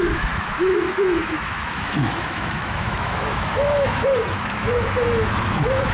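A pigeon cooing: short low coos in repeated phrases of about three notes then two, with a pause of a couple of seconds partway through.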